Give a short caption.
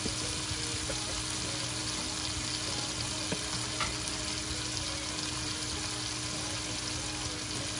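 Hot oil sizzling steadily in a wok around fried onions, onion paste, chopped tomato and cilantro, with a few small pops.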